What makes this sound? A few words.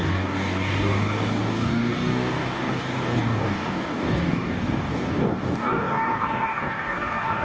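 siren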